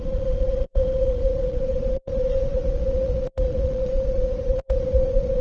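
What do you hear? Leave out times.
A 523.2 Hz tuning fork rings with a steady pure tone over the mouth of a resonance tube.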